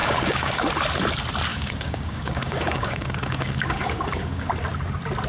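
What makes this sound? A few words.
dog swimming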